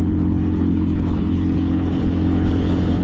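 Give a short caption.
A small boat's outboard motor running steadily at a constant cruising speed.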